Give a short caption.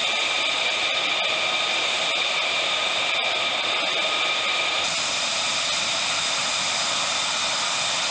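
An F-35's Pratt & Whitney F135 jet engine running at ground idle: a loud, steady high-pitched whine over a rushing roar.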